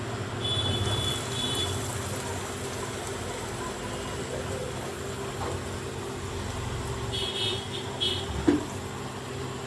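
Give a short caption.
Jute-leaf fritters deep-frying in a wok of hot oil, sizzling steadily over a low hum.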